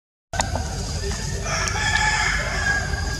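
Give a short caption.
A rooster crowing in the distance, two long drawn-out calls.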